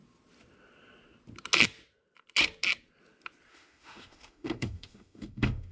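Sharp knocks and clatter of a cordless driver and hardware against a sheet-metal blower housing. There are a few separate strikes, then a busier run of knocking in the last couple of seconds.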